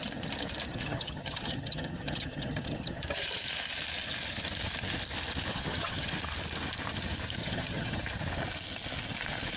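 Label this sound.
camping stove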